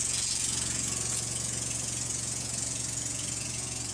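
An engine idling steadily, making a constant low drone.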